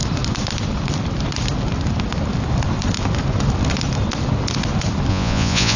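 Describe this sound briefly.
Wood campfire crackling, with many sharp irregular pops over a low steady hiss of burning.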